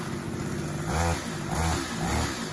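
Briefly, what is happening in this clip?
Small 26cc two-stroke strimmer engine running after starting on the first pull with a replacement carburettor. It is revved in several short throttle blips, runs on steadily.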